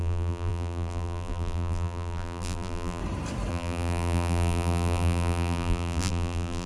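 A 2001 Toyota Land Cruiser's engine idling with a steady low rumble, growing a little louder toward the end.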